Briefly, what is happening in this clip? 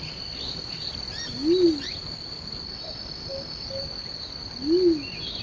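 A steady high-pitched insect chorus.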